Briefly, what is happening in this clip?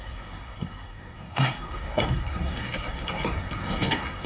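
Sharp knocks and taps of cups being moved and set down on a tabletop. There are a few separate strikes.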